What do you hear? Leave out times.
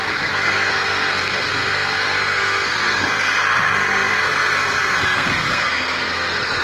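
A 50 cc minibike's small engine running steadily under way.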